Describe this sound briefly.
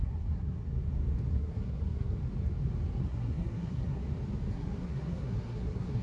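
Steady low rumble of a car's engine and tyres heard from inside the cabin while driving.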